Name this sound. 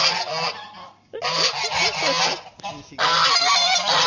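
goose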